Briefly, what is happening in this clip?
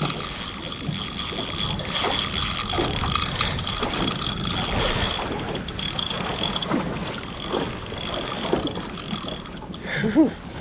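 Boat's outboard engine running under wind and water noise, with a spinning reel's drag steadily giving line as a hooked big fish makes a long run.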